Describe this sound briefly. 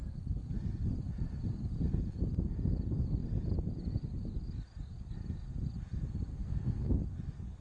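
Wind buffeting the microphone of a bicycle-mounted action camera while riding, a steady low rumble with gusty bursts.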